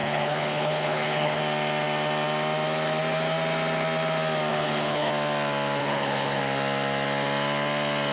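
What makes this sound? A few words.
chainsaw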